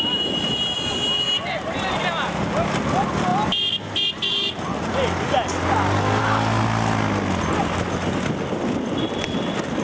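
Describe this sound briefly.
Motorcycles running close behind bullock carts.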